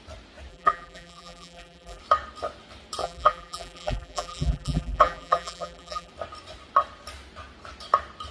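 Metal spoon clinking and scraping against a mortar while a wooden pestle works papaya salad (som tam) dressing. Sharp, irregular clinks come about twice a second, with a few heavier low pestle thuds around the middle.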